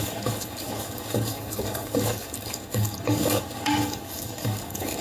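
A spoon stirring and scraping through a thick, crumbly mix of moringa leaves and sesame oil cake in a clay pot, working the chilli powder in. The strokes come as irregular scrapes and light knocks against the pot.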